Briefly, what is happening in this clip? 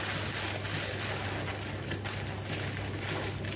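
Aluminium foil crinkling and crackling irregularly as it is folded, crimped and pressed shut by hand over a baking tray to seal it tight.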